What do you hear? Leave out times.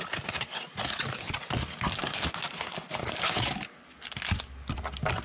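Plastic wrappers of Donruss football card packs crinkling and tearing as the packs are opened.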